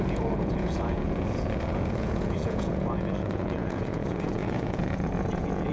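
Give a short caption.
Distant rocket launch rumble from the Antares rocket's two first-stage engines: a continuous low, crackling roar that slowly swells and fades.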